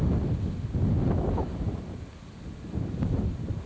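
Wind buffeting an outdoor camcorder microphone: a low, noisy rumble in gusts, strongest over the first two seconds and again about three seconds in.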